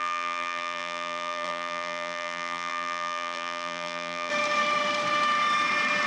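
Sound of a BR 185 electric locomotive from a model's ESU LokSound 5 decoder, played through its upgraded speaker: a steady electric traction whine of several held tones. Under it, a light rolling rumble of the model wagons on the track.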